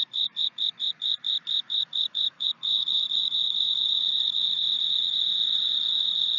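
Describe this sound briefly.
A cricket chirping in a high, rapid, even pulse.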